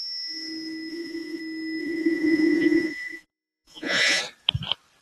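A 320 Hz tuning fork ringing faintly after being struck on a hard surface: its low fundamental with a fainter higher pitch above it. The tones stop about three seconds in, followed by a few faint handling clicks.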